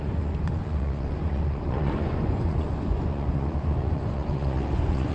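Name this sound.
background rumble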